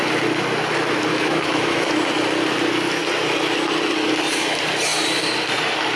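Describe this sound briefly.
Outdoor ambience: a steady hiss scattered with light crackles and clicks.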